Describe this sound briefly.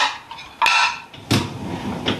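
Dishes, cutlery and drinking glasses clinking and knocking as they are lifted out of a dishwasher rack and set down on cupboard shelves, in sharp, irregular knocks.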